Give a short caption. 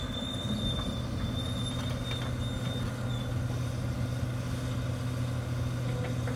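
Komatsu PC300LC-7 crawler excavator travelling forward on its tracks, its six-cylinder diesel engine running steadily.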